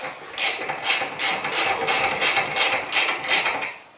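Hand ratchet wrench clicking in quick, even strokes, about three to four clicks a second, as a 19 mm nut on the outer tie rod end is backed off. The clicking stops shortly before the end.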